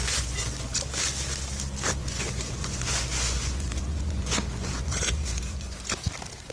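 Hand digging in soil and leaf litter: scattered crunches, scrapes and clicks over a low steady hum that stops near the end. One short metal detector beep just after the start.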